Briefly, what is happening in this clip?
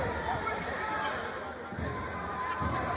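A basketball bouncing on a gym's hardwood floor.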